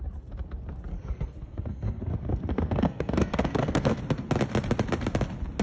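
Fireworks going off: scattered sharp pops thicken into a dense, rapid run of crackling about two seconds in, then thin out near the end.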